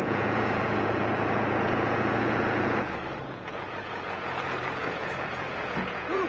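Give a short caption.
Ford 7.3 L Powerstroke V8 turbo-diesel of a 1996 F350 running as the truck crawls along a rough, muddy trail.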